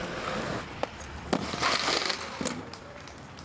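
Inline skates on concrete: wheels rolling, sharp clacks about a second in, and a short scrape about one and a half seconds in as a skate hits a ledge.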